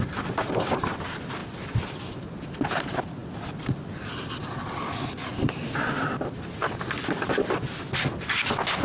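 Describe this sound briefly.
Parchment sheets rustling and crinkling as they are folded into a quire, with a bone folder scraping and rubbing along the crease.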